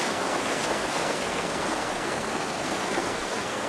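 Ocean surf breaking and washing over the shallows, a steady rush of water.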